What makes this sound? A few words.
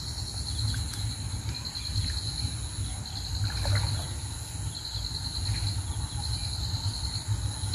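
insects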